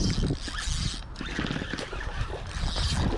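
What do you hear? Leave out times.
Rustling and scraping as an action camera rubs against the wearer's arm and clothing, with scattered small thumps over a low wind rumble on the microphone.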